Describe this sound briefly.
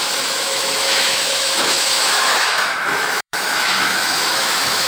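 Steady mechanical noise with a faint hum and a few brief knocks.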